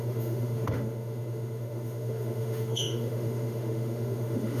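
A metal food can set down on the counter with a sharp knock about a second in, then a short, light clink near three seconds, over a steady low hum.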